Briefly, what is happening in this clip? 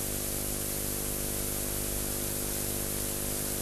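Low steady electrical hum with a faint hiss, the bare noise of the recording with no programme sound.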